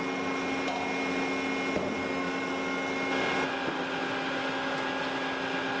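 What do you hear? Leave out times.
Steady noise of underground mining machinery, with a whine made of several steady tones.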